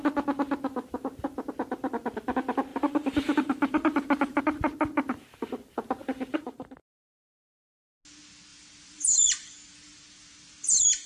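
Animal sounds: a rapid pulsed call for about seven seconds, then, after a short gap, three short high-pitched calls sweeping downward, about a second and a half apart, over a low steady hum.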